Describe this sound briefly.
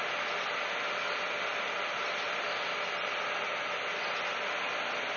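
Steady hum and hiss of a Choshi Electric Railway 2000-series electric train standing at the platform, its onboard equipment running while the train is at rest.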